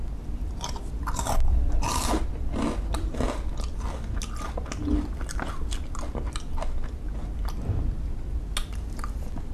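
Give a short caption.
Flamin' Hot Cheetos and Takis being bitten and chewed, a run of crisp crunches and crackles with no talking.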